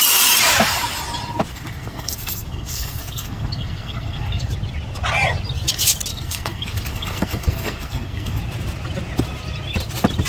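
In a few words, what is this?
circular saw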